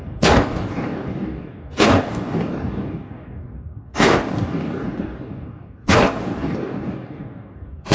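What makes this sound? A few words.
rifle gunshot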